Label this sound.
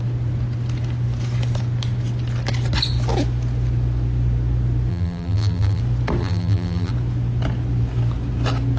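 plastic sleeve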